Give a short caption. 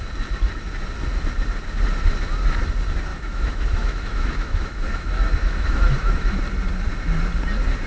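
Wind buffeting the action camera's microphone while riding a Xiaomi Mijia M365 electric scooter at speed, a steady low rumble with road noise, and a faint steady high whine above it.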